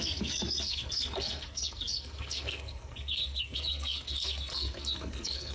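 A brood of ducklings peeping continually, many short, high chirps overlapping, each dropping in pitch.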